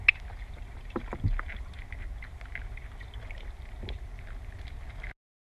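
Low rumbling ambient soundtrack noise with scattered faint clicks and crackles, cutting off abruptly about five seconds in.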